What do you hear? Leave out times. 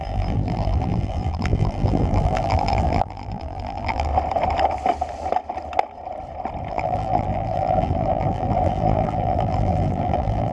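Bicycle ridden along a bumpy dirt trail: continuous rolling and rattling of the tyres, frame and camera mount over the ground, with dense small clicks and knocks and a low rumble that swells and eases as the surface changes.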